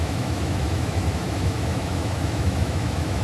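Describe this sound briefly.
Steady rushing of a mountain river's flowing water, an even noise with a low rumble and no breaks.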